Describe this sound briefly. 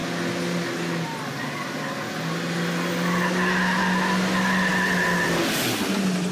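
A car engine revved hard and held at high revs, with squealing tyres, during a street burnout.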